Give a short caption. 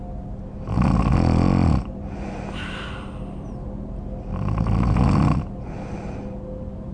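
A woman snoring in her sleep.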